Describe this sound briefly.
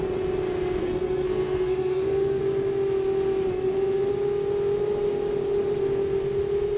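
Quadcopter's electric motors and propellers in flight, picked up by its onboard GoPro: a loud, steady hum whose pitch shifts slightly up and down as the throttle changes.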